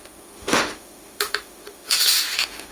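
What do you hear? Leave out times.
Light metallic clicks and taps as the metal tube sections of a Trail Jack 2.0 motorcycle stand are handled and fitted together.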